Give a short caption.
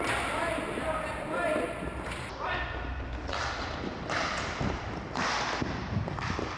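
Inline hockey play in a large indoor rink.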